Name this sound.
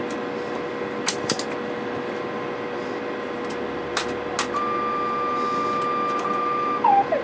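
tone generator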